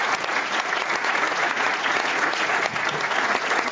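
Audience applauding: a dense, steady sound of many hands clapping at once.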